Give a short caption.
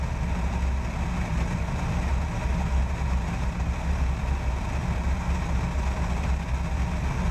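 A small airplane's engine running steadily, with wind rushing past the camera mounted under the fuselage, through the low approach and onto the landing roll.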